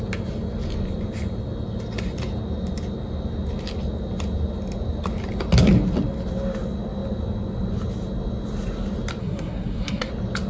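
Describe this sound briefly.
Small cosmetic containers being handled by hand: scattered light plastic clicks and taps.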